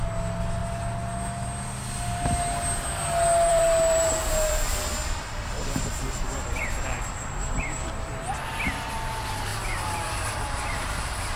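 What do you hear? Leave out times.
50 mm electric ducted fan of a 3D-printed F4D Skyray RC jet whining in flight.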